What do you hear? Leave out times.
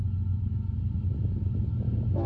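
Diesel freight locomotives sounding a multi-note air horn in the grade-crossing pattern, long, long, short, long, over the low rumble of the engines, which grows louder as they draw near.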